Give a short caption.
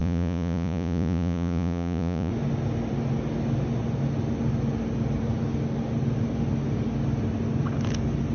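Steady low electrical hum of refrigerated meat display cases and store ventilation, unchanging throughout.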